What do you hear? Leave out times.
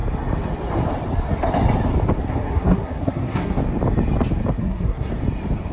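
Container wagons of a freight train passing close by.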